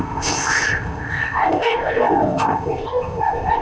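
A faint voice in the background, with pitch that rises and falls and breaks up like talk, beginning about one and a half seconds in, preceded by a short rustle about half a second in.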